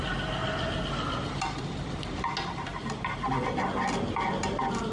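Wooden chopsticks tapping and scraping in a metal frying pan as they stir egg, in short irregular clicks with a slight ring, starting about one and a half seconds in. Before them there is a steady whine.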